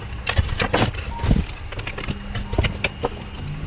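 Tools and small metal parts handled on a workbench: a few scattered clicks and knocks, the sharpest about a second in.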